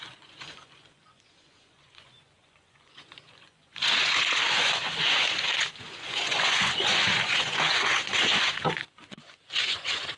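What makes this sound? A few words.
rustling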